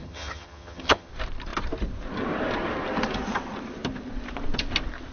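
A chest fridge being pulled out of a wagon's rear drawer system on its fridge slide: a series of clicks and knocks from the latch and slide, a rolling rumble in the middle as the slide runs out, and the loudest knocks near the end as it reaches full extension.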